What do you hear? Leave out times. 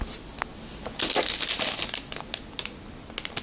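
Motherboard packaging handled by hand.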